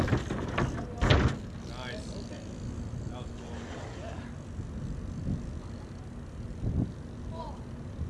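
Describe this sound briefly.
BMX bikes knocking and clattering on a plywood sheet leaned on wooden pallets and landing on asphalt.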